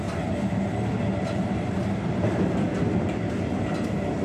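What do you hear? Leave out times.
A local train running on the rails, heard from inside the guard's cab: a loud, steady rumble and rattle with irregular clicks of the wheels over rail joints.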